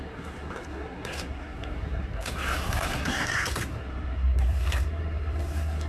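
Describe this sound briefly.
Packing tape being slit and peeled off a cardboard shipping box.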